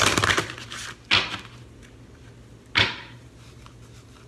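A deck of oracle cards being shuffled by hand: a quick patter of card clicks for about a second, then two sharp card taps about a second and a half apart.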